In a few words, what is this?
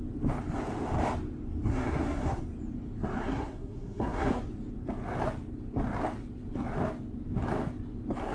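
hair scratching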